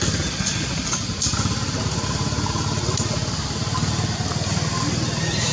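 A small engine running steadily with a low rumble, with a few short sharp clicks over it.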